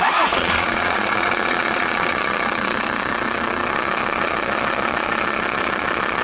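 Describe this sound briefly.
VW T4 Syncro's 2.5 TDI five-cylinder diesel idling steadily on its first test run after the radiator was refitted, still cold.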